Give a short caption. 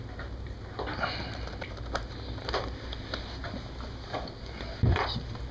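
A white duckling's bill nibbling and pecking at a man's face: soft, scattered little clicks.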